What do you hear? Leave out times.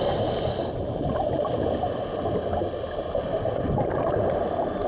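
Slow, regular breathing heard through water, with gurgling bubbles.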